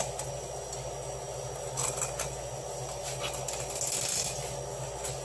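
Kitchen knife cutting along a sea bass fillet on a wooden cutting board: short scratchy rasps of the blade and handling of the fish on paper towel, the loudest rasps about four seconds in, over a steady low hum.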